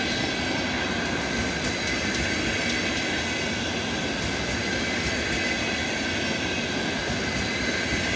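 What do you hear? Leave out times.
EKr1 Tarpan electric multiple unit running past on the rails and pulling away.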